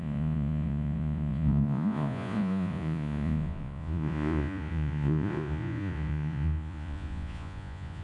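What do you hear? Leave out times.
Stationary performance-car engines free-revving. After a brief steady idle, a long series of rev blips follows, each rising and falling in pitch.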